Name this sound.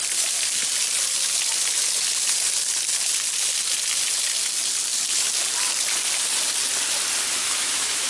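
waterfall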